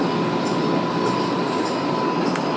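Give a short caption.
Inside a moving R188 subway car on elevated track: steady rumble of the train running, with a steady high whine held for most of the time.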